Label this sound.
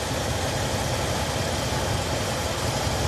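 truck engine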